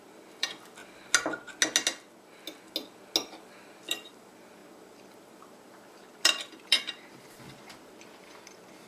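Metal fork clinking and scraping against a plate while cutting a fried egg: a quick string of clinks over the first four seconds, then two more a few seconds later.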